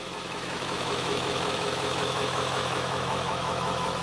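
Ford F-250's 7.3 Power Stroke turbo-diesel V8 idling steadily, with no revving.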